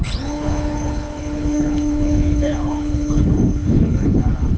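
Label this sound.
model aircraft motor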